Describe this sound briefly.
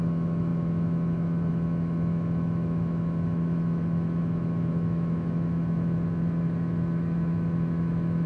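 A Boeing 777-200ER's turbofan engines heard from a window seat in the cabin during the climb after takeoff.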